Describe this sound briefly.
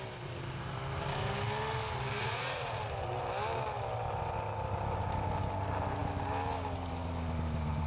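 Arctic Cat Crossfire 600 snowmobile's two-stroke engine revving up and down over and over.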